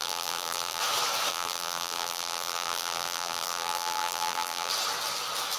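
Audience applauding: a dense, steady mass of hand claps.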